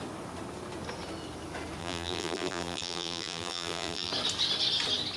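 Hand ratchet clicking as a bolt is worked loose, starting about one and a half seconds in, with scattered metal clinks of tool on bolt.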